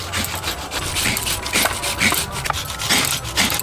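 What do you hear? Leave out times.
Quick, irregular scraping strokes of food grated by hand: coconut flesh scraped out of a halved coconut on a blade scraper, and onion rubbed on a metal box grater.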